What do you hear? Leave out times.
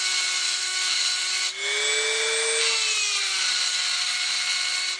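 Handheld Dremel-style rotary tool running at high speed with a small cylindrical grinding bit, grinding notches into the steel spine of a knife blade: a steady high whine over a harsh grinding hiss.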